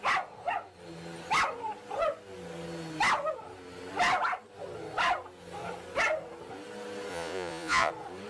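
A dog barking about ten times in short barks as it snaps at a running vacuum cleaner, over the vacuum's steady motor hum, whose pitch wavers.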